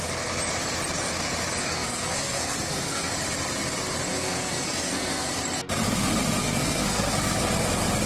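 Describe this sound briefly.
Crawler rotavator running steadily under load, its engine and rotary tiller churning dry soil.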